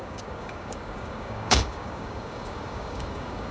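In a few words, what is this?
car door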